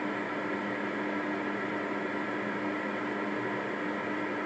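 CB radio speaker putting out steady static hiss with a low hum and a higher steady buzz: an open channel or unmodulated carrier coming through the receiver.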